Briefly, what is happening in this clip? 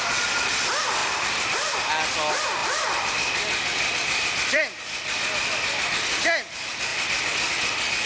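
Rebuilt Ford 302 V8 running steadily and unmuffled on an engine stand.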